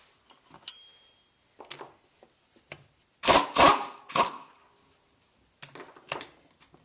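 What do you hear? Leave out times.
Impact wrench running the half-inch cover bolts out of a Ford 8.8 differential housing in repeated short bursts, several of them dying away with a falling whine as the tool spins down.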